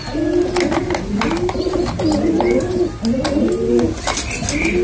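Pigeons cooing over and over in low, arching phrases about once a second. Light scattered clicks of a screwdriver against a plastic toy car's underside are heard over them.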